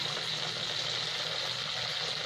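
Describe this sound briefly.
Semolina-and-raw-potato vadas deep-frying in hot oil in a kadhai on high heat: a steady sizzle.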